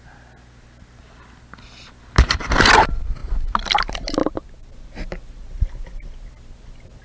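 A splash about two seconds in as a camera is pushed under a stream's surface, then a second burst of sloshing and muffled underwater gurgling that slowly fades.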